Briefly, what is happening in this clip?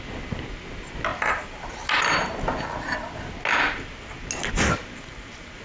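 Metal machine parts, steel guide rods and small aluminium plates and blocks for a CNC router's Z-axis, being handled and set down on a workbench. The result is a series of sharp clinks and knocks at irregular intervals, some with a short metallic ring.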